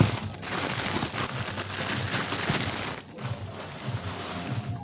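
Clear plastic packaging crinkling and rustling as it is handled, loudest for the first three seconds and then quieter.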